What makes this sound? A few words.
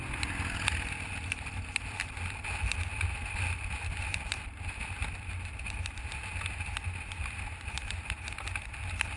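motorcycle ride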